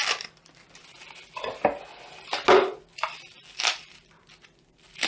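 Packaging being handled while items come out of a cardboard box: a handful of separate rustles, crinkles and light knocks of plastic wrapping and cardboard.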